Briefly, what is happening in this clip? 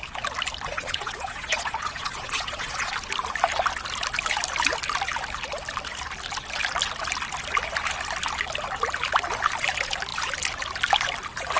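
Steady, faint trickling of running water, like a small stream, with a constant fine crackle.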